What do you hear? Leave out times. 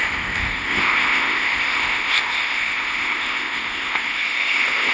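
Snowboard sliding and carving down a groomed snow run: a steady scraping hiss of the board's edges on the snow, swelling and fading through the turns, with wind rushing over the camera microphone.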